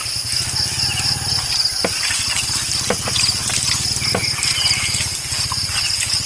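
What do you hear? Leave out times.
Water splashed from a dipper onto the underside of a muddy motorcycle and trickling off, with a few sharp knocks.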